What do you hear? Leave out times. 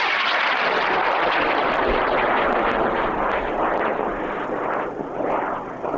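High-power rocket motor launching.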